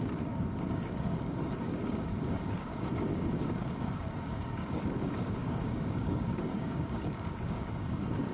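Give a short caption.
Wind buffeting the microphone of a handlebar-mounted GoPro Hero 2 on a moving bicycle.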